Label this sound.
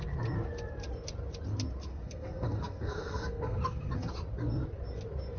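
scissors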